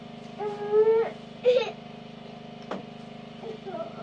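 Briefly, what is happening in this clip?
A woman and a small child talking in high-pitched voices, over a steady low hum, with a few sharp knocks.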